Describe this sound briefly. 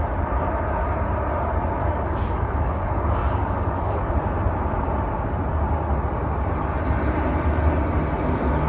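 Crickets chirping in a steady high, pulsing trill over a low, continuous background rumble.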